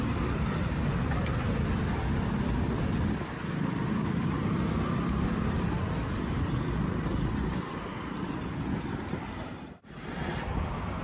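Steady road traffic noise, the engines of motorcycles and cars idling and moving around a cyclist. It cuts off abruptly about nine and a half seconds in.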